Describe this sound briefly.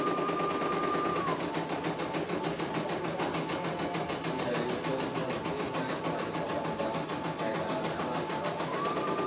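Computerized embroidery machine stitching a design: a fast, even chatter of needle strokes.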